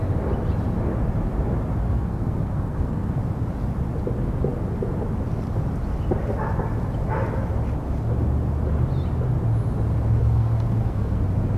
University Hill, Boulder, CO, USA - Wednesday Afternoon
Walking home from the hill I hit a hot spot where I started hearing a variety of various noises.